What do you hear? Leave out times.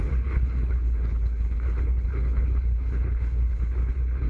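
ATV engine running steadily as the quad rides along a muddy dirt trail, heard up close from its front rack.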